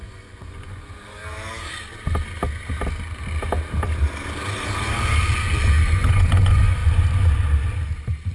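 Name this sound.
go-kart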